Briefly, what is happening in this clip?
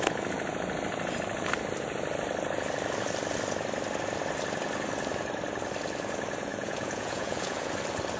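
Steady wash of sea water and wind around the rocks of a breakwater.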